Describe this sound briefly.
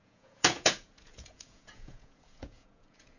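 Cardboard trading-card box being opened by hand.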